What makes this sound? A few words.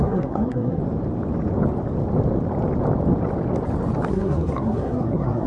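train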